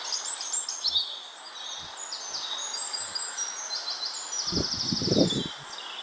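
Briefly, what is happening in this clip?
Small garden songbirds calling and singing: high chirps and several fast trills, faint over a steady background hiss.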